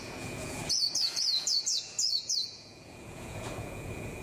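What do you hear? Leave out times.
Caged white-eye calling.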